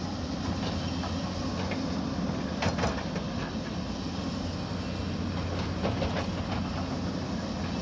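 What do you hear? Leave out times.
Hyundai 220 crawler excavator's diesel engine running steadily under load as it works.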